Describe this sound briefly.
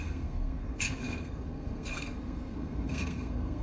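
Steel pipe test coupon handled on a steel workbench: scattered light metallic clicks and scrapes, about ten in all, over a steady low hum.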